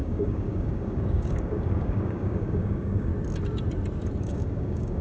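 Steady low rumble of wind buffeting the microphone over open water, with a few faint clicks about a second in and again a few times between three and four and a half seconds in.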